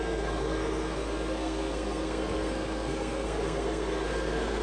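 Steady whir of a Christmas inflatable's electric blower fan keeping the display inflated, an even rush of air with a faint constant hum.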